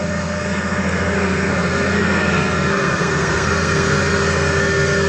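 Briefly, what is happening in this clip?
Sumitomo S280F2 crawler excavator's diesel engine running steadily under load as it digs and swings buckets of wet mud, with a constant hum.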